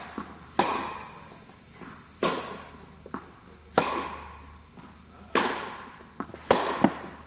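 Tennis balls struck back and forth by rackets in a rally, about half a dozen sharp hits with softer ball bounces between, each echoing in a large indoor tennis hall. A steady low hum runs underneath.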